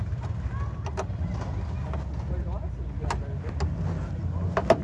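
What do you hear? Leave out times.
Off-road vehicle engine running, a low rumble that shifts in pitch, with scattered sharp clicks and knocks.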